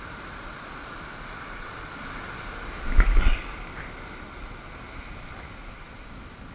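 Rough surf washing over rocks, a steady rushing noise, broken about three seconds in by a brief loud rumbling thump on the microphone.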